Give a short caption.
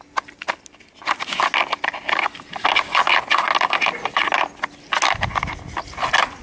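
A dog sniffing and nosing at a Nina Ottosson Dog Brick plastic puzzle feeder, with short sniffs and the plastic blocks and cones clicking and scraping in their tracks.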